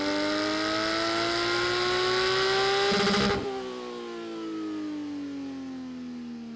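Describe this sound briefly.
Porsche 718 GT4's 4.0-litre flat-six, breathing through stock headers, SOUL race over-axle pipes and a race muffler, making a full-throttle dyno pull.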